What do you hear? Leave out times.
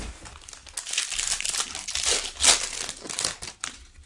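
Foil wrapper of a 2020 Bowman Draft jumbo card pack crinkling loudly in the hands as it is torn open and the cards pulled out.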